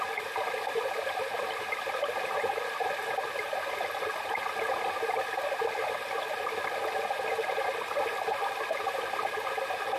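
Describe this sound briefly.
Small creek running, a steady rush of flowing water.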